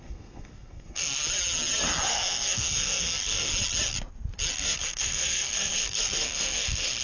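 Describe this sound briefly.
Fishing reel cranked steadily to bring in a hooked lake trout on lead core line, its gears whirring.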